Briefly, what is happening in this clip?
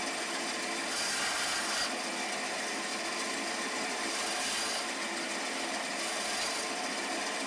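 Bandsaw running steadily with its blade cutting the teeth of a plywood gear wheel.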